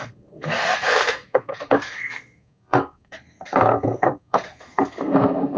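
Plastic hobby paint pots being taken out of a box and set down on a wooden workbench: rustling and rubbing with scattered clicks and knocks, the sharpest click about halfway through.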